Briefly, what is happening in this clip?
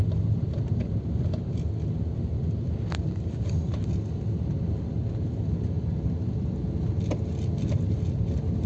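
A vehicle driving along a rough forest road: steady low engine and road rumble.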